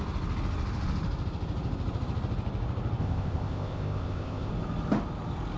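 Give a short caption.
Flatbed pickup truck's engine idling steadily, a low even rumble.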